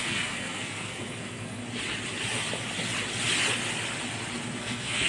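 Passenger ferry under way: its engine hums steadily beneath the rush of water churning along the hull, and the splashing surges every second or two.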